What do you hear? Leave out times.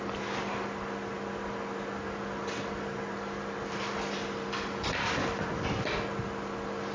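Mini OCA laminating machine running through its cycle with a steady low hum.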